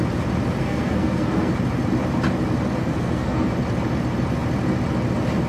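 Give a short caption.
On-board sound of a 1999 NovaBus RTS transit bus: its Cummins ISC inline-six diesel running steadily, heard from inside the cabin.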